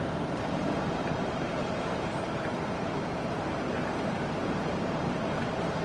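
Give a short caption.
Heritage diesel locomotive running steadily, a continuous even engine drone with no rise or fall.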